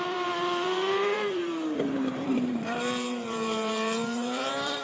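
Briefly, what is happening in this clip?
Micro sprint car's engine lapping, loud throughout. Its pitch climbs as it accelerates.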